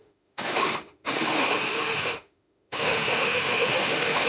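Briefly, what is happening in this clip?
Electric mini chopper's motor and blade running in six pulses with short pauses between.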